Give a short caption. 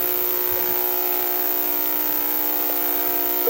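Steady electrical buzz made of several fixed tones.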